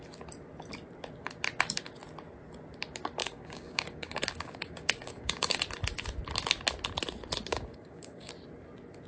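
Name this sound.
foil pouch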